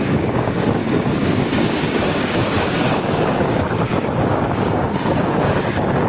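Wind buffeting the microphone on a moving motorcycle: a loud, steady rush with the motorbike's engine and road traffic underneath.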